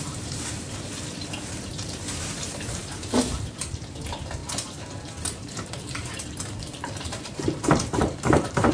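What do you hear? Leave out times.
Knife slicing garlic on a wooden cutting board in quick runs of strokes over the steady hiss of an egg frying in a wok on a gas burner.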